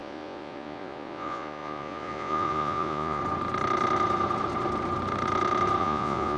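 CNC turn-mill lathe running with its spindle turning and the tool cutting metal. A steady high whine from the cut comes in about a second in and grows louder about a second later.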